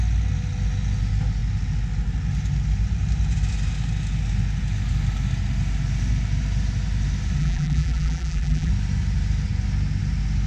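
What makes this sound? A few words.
tractor engine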